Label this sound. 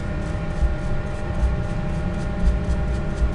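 brush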